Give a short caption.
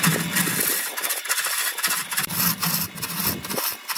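Wood lathe running with a steady hum while a hand-held turning tool scrapes and cuts into the spinning wooden blank.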